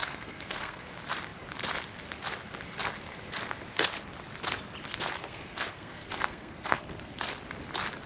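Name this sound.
footsteps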